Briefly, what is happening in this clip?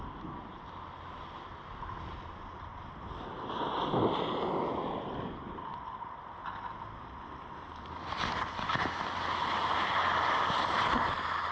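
Skis hissing and scraping over groomed snow during a downhill run, with wind rushing over the microphone.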